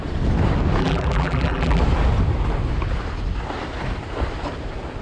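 Wind buffeting the microphone of a skier's camera during a fast downhill run, a heavy rumble throughout, with skis hissing and scraping over snow in swells as they turn.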